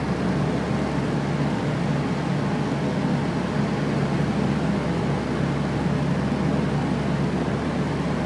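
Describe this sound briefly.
Electric fan running steadily: an even whooshing rush with a low motor hum underneath.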